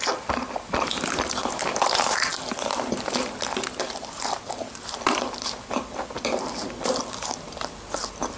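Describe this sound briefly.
Close-miked eating of Krispy Kreme doughnuts: irregular bites and chewing mouth sounds.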